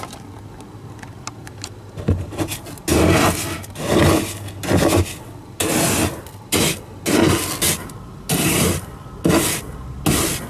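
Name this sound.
scraping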